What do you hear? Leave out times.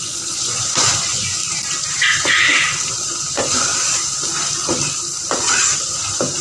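Blended chili paste frying in oil in a metal wok, sizzling steadily.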